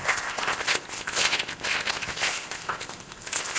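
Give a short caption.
Clear plastic wrapping on a rolled diamond painting canvas crinkling in irregular bursts as it is handled and unrolled.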